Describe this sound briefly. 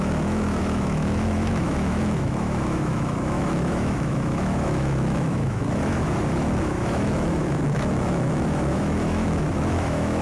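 Enduro motorcycle engine running loud and continuously under load on a rough trail, its note wavering up and down with the throttle.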